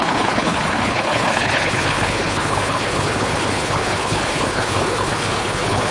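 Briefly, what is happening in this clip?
International DT466 six-cylinder diesel engine of a 1984 International S1900 truck being started.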